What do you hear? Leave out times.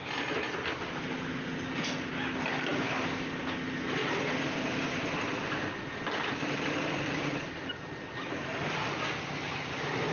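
Hand work at an industrial sewing machine: thread snips clicking, fabric handled and shifted, and scattered knocks and clicks on the machine table. A steady low hum runs under them.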